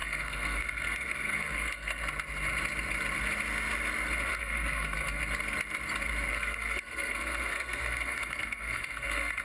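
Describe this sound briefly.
Dirt-track stock car's engine running hard, heard from inside the cockpit, its pitch rising and falling as the driver gets on and off the throttle, over a heavy low rumble.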